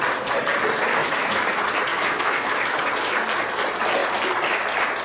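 Wedding guests applauding steadily, many hands clapping at once.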